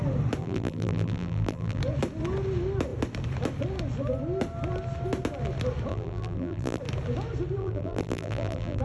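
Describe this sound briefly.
Aerial fireworks display.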